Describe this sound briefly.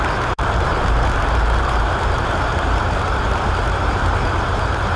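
Steady rush of river water running over a shallow riffle.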